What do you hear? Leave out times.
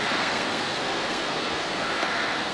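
Sea surf washing along a rocky shoreline, a steady rushing noise.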